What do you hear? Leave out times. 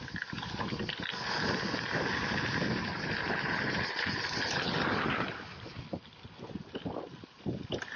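Scott Speedster gravel bike's tyres crunching over a gravel path, with the bike rattling and clicking over the stones, and wind noise on the camera microphone.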